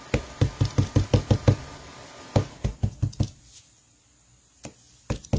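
Ink pad tapped rapidly against a clear acrylic stamp block to ink a rubber stamp. The taps come in three quick runs of several taps a second, with a short pause after the second run.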